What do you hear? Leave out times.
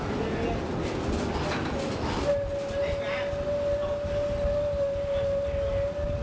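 Interior sound of a 1993 Orion V transit bus underway, its Detroit Diesel 6V92 engine and Allison HTB-748 transmission running.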